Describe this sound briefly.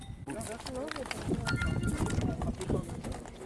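Bells on Camargue cattle ringing and clanking steadily as the herd walks, over a low rumble.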